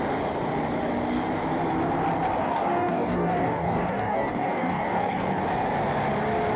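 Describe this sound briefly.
A field of enduro stock cars racing around an asphalt oval: many engines running hard together, loud and steady, their notes overlapping and shifting in pitch as the cars go by.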